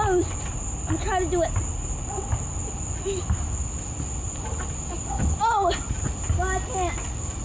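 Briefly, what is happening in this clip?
Crickets chirping in a steady, high-pitched chorus, with a few short snatches of voices over it.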